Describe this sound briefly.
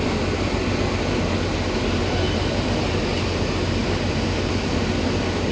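Steady low machinery drone from a docked ro-ro cargo ship, an even hum that does not change.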